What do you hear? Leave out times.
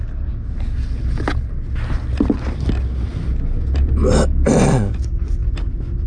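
Knocks, clicks and scraping of a hand handling the camera and things close to it, over a steady low rumble.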